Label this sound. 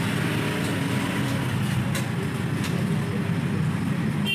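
road traffic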